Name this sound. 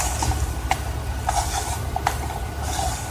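chainsaw knob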